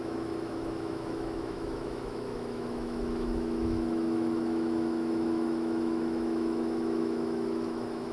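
A steady machine hum made of two constant low tones, getting a little louder for several seconds in the middle.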